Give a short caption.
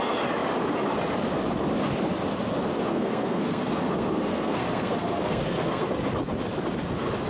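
Diesel freight locomotive's air horn sounding several long blasts as the train approaches.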